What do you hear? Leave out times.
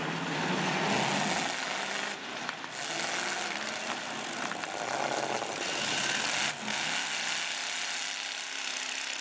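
Several demolition derby cars' engines running hard, revving up and down as the cars accelerate and ram each other, with a few sharp bangs of impacts.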